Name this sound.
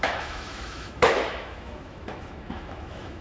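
catcher's mitt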